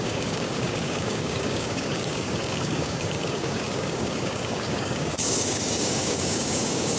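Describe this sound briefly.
Geothermal hot springs and steam vents bubbling and hissing: hot water and grey mud churning in small pools, a steady rushing noise.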